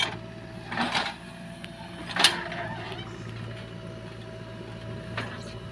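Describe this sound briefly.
JCB 3DX backhoe loader's diesel engine running steadily while it digs and loads soil, with a tractor's diesel engine running alongside.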